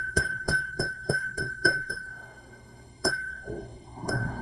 Sound effects > Objects / House appliances
GLASImpt-Samsung Galaxy Smartphone, MCU Taps Nicholas Judy TDC
Glass vase taps.
foley, glass, Phone-recording, tap, vase